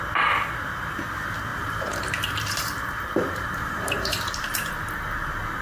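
Wooden spoon stirring chicken pieces in a thin sauce in an aluminium pot: liquid sloshing and dripping, with a sharp knock of the spoon against the pot under half a second in and another about halfway through, over a steady hiss.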